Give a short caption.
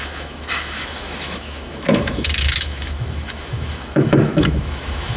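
Metal knocks and clinks of tools and engine parts being handled while the balance-shaft belt tensioner pulley is taken off.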